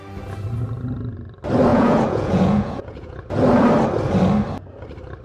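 A lion roaring twice, each roar about a second long with a short pause between them.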